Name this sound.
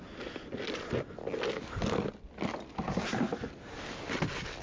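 fishing gear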